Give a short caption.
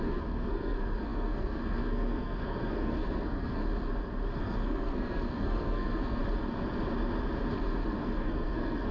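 Off-road vehicle running along a dirt road.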